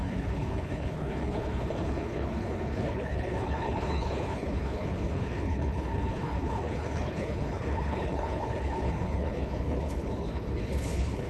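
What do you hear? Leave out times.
Kawasaki Heavy Industries C151 metro train moving along the platform behind the screen doors: a steady rumble with a faint whine.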